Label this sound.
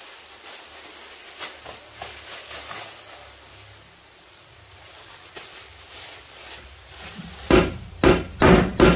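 wood striking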